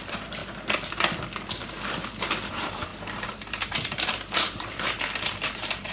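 Chocolate chips pouring from a crinkling bag into a stainless steel mixing bowl, with an irregular pattering and clicking of chips landing.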